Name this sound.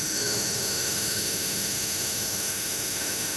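tattoo machine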